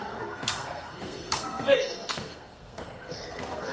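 Three sharp knocks of a sepak takraw ball being struck, about a second apart, over low spectator chatter.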